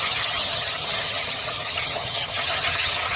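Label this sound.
frying fish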